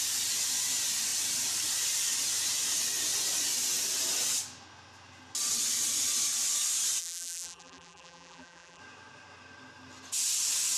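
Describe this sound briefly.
Compressed-air paint spray gun with a siphon cup below it, hissing steadily as it atomises paint.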